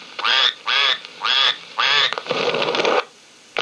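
Recorded duck quacking from a See 'n Say talking toy, played back: four short quacks about half a second apart, then one longer quack.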